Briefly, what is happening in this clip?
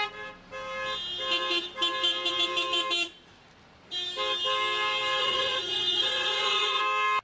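Several car horns honking from a convoy of departing vehicles: short toots at different pitches overlapping.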